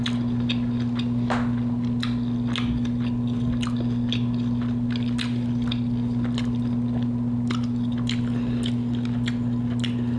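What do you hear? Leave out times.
Close-miked chewing of a meal, with small crunchy mouth clicks at irregular intervals over a steady low hum.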